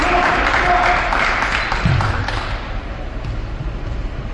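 A small crowd of spectators clapping and cheering in a gymnasium after a point is scored, dying away about two and a half seconds in.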